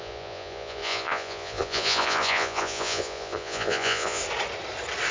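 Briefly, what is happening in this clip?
Cardboard box and foam packing insert being handled. A cluster of sharp taps and rustles comes first.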